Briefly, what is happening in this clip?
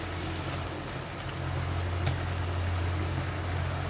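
A pan of ginisang upo (bottle gourd stewed with tomato and shrimp) simmering and bubbling in a wok on a gas burner, with a few faint spatula clicks as it is stirred. A steady low hum runs underneath.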